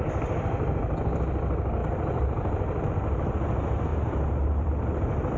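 A vehicle running steadily: a constant low rumble under an even noise, with no sharp changes.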